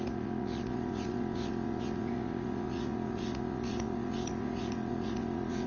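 Cake-decorating airbrush spraying food colouring in short hissing bursts, about two a second, over a steady low hum.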